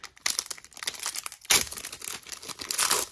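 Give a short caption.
Foil wrapper of a 2020 Topps Inception baseball card pack crinkling in the hands and being torn open.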